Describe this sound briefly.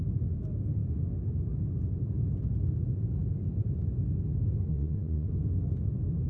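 Cabin noise of an Embraer 190 climbing after takeoff: its GE CF34 turbofans and the rushing air make a loud, steady low rumble, heard from inside the cabin over the wing.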